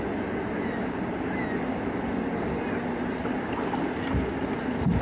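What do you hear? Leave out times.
Steady outdoor background hiss by the water with a few faint bird chirps.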